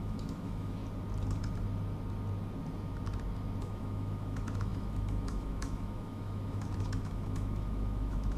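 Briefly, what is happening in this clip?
Typing on a computer keyboard: irregular keystrokes with short pauses, over a steady low hum.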